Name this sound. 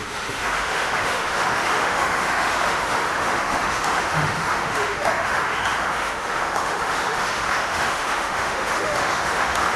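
audience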